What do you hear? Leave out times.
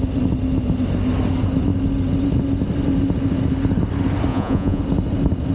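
BMW R1200GS flat-twin engine running steadily at cruising speed, with road and wind noise over the bike-mounted microphone.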